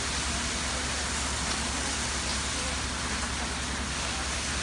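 Steady low drone of a fire apparatus diesel engine running at pump speed, with a steady hiss over it.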